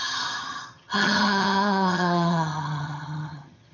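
A woman's breathy intake of breath, then one long, drawn-out wordless vocal sound of admiration that falls slowly in pitch and fades.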